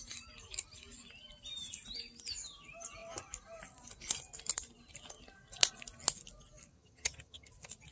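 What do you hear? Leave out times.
Cats chewing and gnawing on a boiled chicken carcass, making scattered wet clicks and crunches of meat and bone.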